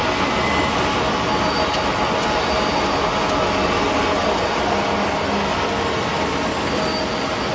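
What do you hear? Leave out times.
Diesel freight locomotives passing: a steady engine drone over a continuous train rumble.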